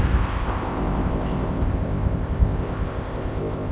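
Steady street traffic noise: an even, low rumble of passing vehicles, with no single event standing out.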